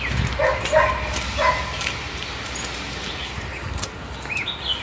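Small dog giving three short, quiet yips in the first two seconds.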